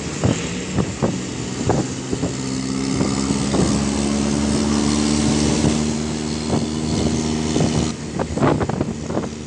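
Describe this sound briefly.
Motorcycle engine running on the move.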